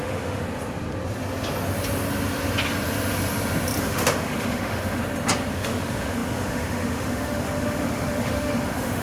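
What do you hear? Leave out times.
Caterpillar 320D L long-arm excavator's six-cylinder diesel engine running steadily under digging load.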